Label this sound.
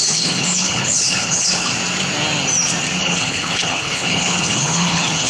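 animal call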